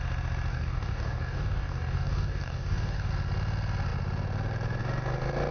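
BMW 900 cc parallel-twin motorcycle engine running at low revs as the bike rolls slowly. It revs up about five and a half seconds in as the bike accelerates.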